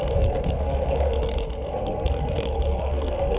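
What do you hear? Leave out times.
Steady rush of wind and road noise picked up by a camera mounted on a road bike's handlebars: wind buffeting the microphone with a low rumble, and the hum of tyres and frame vibration on asphalt.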